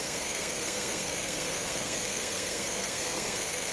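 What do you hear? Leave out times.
Steady hiss of background noise at an even level, with a faint tick or two.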